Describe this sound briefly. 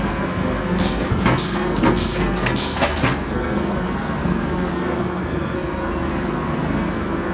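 Filter press with its automatic plate shifter running, a steady machine hum with a few held tones.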